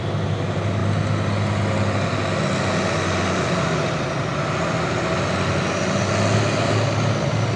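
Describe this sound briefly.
International Harvester farm tractor's diesel engine running hard under full load while it drags a weight-transfer pulling sled: a loud, steady, deep engine note with a thin high whine that climbs steadily through the pull.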